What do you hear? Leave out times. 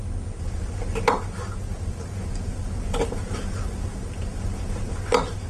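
Knife and cutlery knocking and clinking on a wooden cutting board and dishes while roasted red peppers are cut, in a handful of separate sharp knocks.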